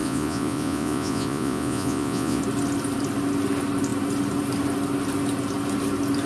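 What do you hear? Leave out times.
Battered fish frying in oil in a wok over a low flame: a steady sizzle with faint scattered crackles, over a constant low hum.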